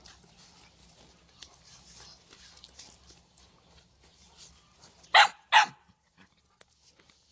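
A dog barks twice, two short barks about half a second apart a little over four and a half seconds in, over faint background otherwise.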